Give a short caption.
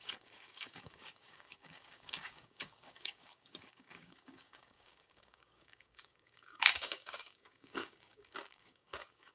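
Close-up crunching and chewing of tortilla chips, a stream of sharp irregular crackles, with occasional crinkling.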